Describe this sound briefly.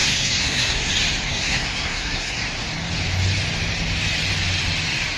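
A large flock of feral parrots squawking overhead in a constant, dense chorus of calls.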